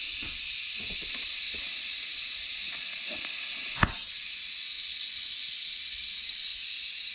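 TIG welding arc on a stainless steel manifold joint: a steady high hiss while filler rod is fed in, with one sharp crackle about four seconds in. The arc cuts off suddenly right at the end.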